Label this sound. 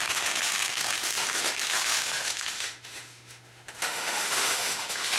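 paper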